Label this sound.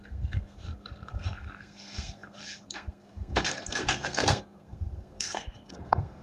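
sewing machine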